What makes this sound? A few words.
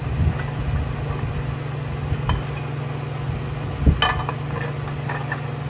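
exhaust pipes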